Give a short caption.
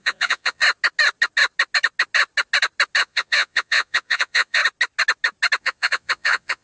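Female chukar partridge calling.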